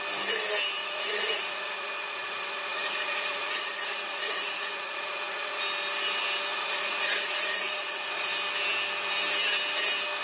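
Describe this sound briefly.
Table saw running with a steady whine, its blade nibbling a wooden disc in a string of short cuts as the disc is turned against it to round off the corners of an octagon.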